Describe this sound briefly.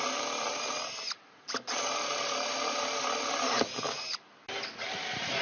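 Handheld power drill boring into pine boards.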